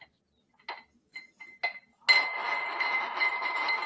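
A few light clinks of a neodymium sphere magnet being set into a glass. About two seconds in, a steady buzzing rattle starts abruptly as the magnet, driven by the coil beneath, spins against the glass.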